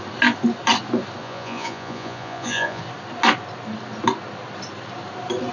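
Metal spoon knocking and scraping against a frying pan while stirring the tomato-onion chutney: a few irregular sharp clicks, the loudest about three and a half seconds in.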